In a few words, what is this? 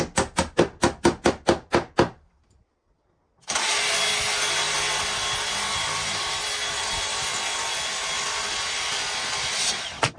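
hammer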